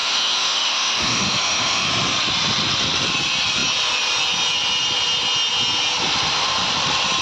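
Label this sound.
angle grinder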